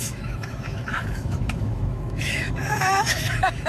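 A person's voice making short, high-pitched vocal sounds in the second half, over a steady low rumble.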